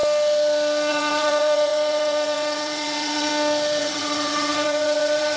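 A CNC router spindle whines at a steady pitch as its carving bit cuts into a wooden door panel, with a hiss from the cut. Some of the overtones come and go, and the sound dips briefly a few times as the load on the bit changes.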